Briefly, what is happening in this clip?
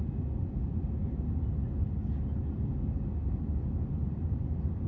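Airbus A320 cabin noise in flight shortly after takeoff: the jet engines and rushing air make a steady, deep, even rumble, with a faint steady hum held over it.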